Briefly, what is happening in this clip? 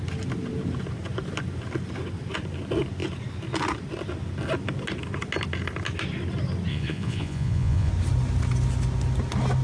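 Scattered light clicks and clatter of a MAF sensor being handled into a plastic airbox and its screws turned with a small hand screwdriver, over a steady low hum.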